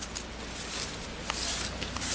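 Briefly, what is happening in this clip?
Footsteps on a path covered in fallen maple leaves: irregular soft scuffs and crackles over a steady background hiss.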